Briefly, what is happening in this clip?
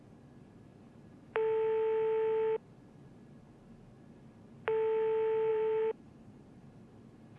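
Telephone ringback tone heard on a call.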